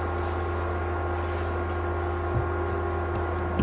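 Steady electrical hum in the room, low and even, with a few faint clicks in the second half.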